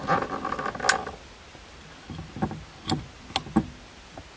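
Rustling of fabric for about a second, then a few separate light knocks and clicks as small things are handled in the confined space of a car cabin.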